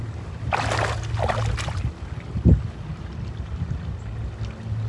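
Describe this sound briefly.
Shallow ditch water splashing as a magnet-fishing rope is hauled in.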